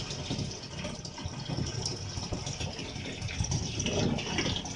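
Water running steadily from a hose into the plastic wash tub of a Mika twin-tub washing machine, splashing onto the pulsator as the tub fills.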